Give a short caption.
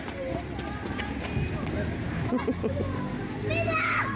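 Young children's voices at play outdoors: short high calls and squeals from a toddler, with other children in the background.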